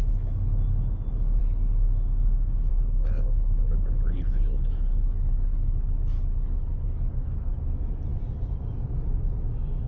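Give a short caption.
Steady low road and engine rumble heard inside a Ford Super Duty pickup's cab at highway speed.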